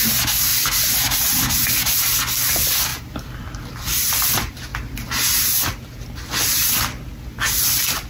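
A folded towel wiped across paper wet with alcohol ink, a faint scratchy rubbing: one continuous stretch, then separate strokes about once a second.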